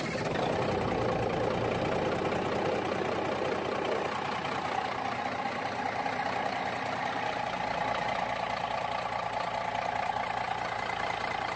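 Cummins diesel engine of an M939-series 5-ton military truck starting, with the power control box bypassed and the starter jumped, then running steadily. The sound cuts off suddenly near the end.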